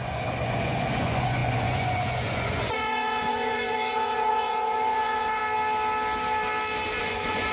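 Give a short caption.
Indian Railways WDG4 diesel-electric locomotive (EMD 16-cylinder two-stroke) passing at speed with its horn blowing.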